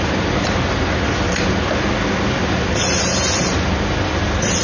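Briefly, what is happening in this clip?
Hinge riveting machine running a cycle.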